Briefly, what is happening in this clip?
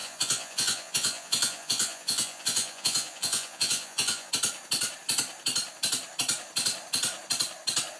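1952 John Deere MT's two-cylinder engine idling steadily.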